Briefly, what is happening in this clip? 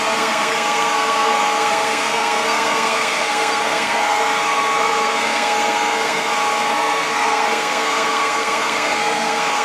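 Electric pump motors in a plant room running steadily: a constant hum and whine made of several fixed tones over a steady rushing noise, with no change in speed.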